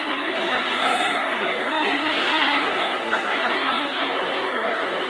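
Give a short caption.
Fire truck engine driving its water pump to feed the hoses.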